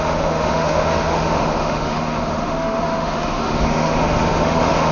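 Martin Baylis twin-cylinder model marine steam engine ticking over steadily, its boiler at about 40 psi.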